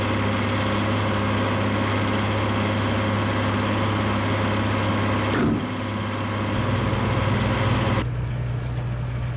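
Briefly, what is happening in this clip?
Farm tractor engine running at a steady speed, driving a silage bagger, with the bagger's machinery humming along.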